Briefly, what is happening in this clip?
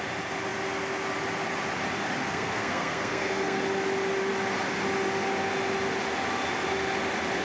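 Grain drier running while drying wheat: a steady machinery drone with a strong held hum, slowly getting louder.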